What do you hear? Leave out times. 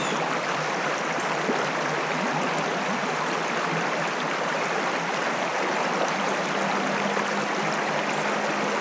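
Shallow stream rushing steadily over rocks in a shallow riffle.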